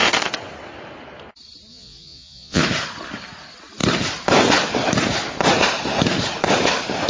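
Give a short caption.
Consumer aerial fireworks from a Sky Painter assortment firing in quick succession: a rapid run of sharp launch thumps and bursting reports, each with a trailing crackle and decay.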